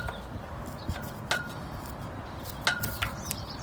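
Cutters snipping off excess umbrella cord: a handful of faint, sharp clicks spread over a few seconds, some followed by a short ringing note.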